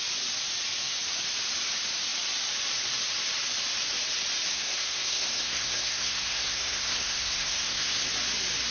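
A steam locomotive letting off steam below: a loud, steady hiss.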